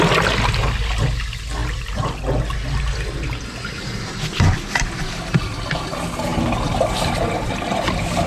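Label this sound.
water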